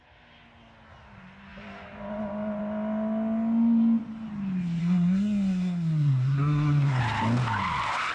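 Rally-prepared VW Golf Mk1's four-cylinder engine held at high revs, then lifting off about halfway, its pitch wavering and falling. Tyres skid and scrub loudly over the last few seconds as the car slides off the road, and the noise cuts off suddenly near the end.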